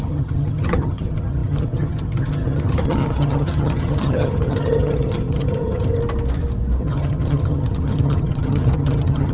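1912 Boon & Co. California combination tram running along its rails: a steady low rumble with frequent clicks and rattles from the wheels and body. A steady whine joins about four seconds in and again near the end.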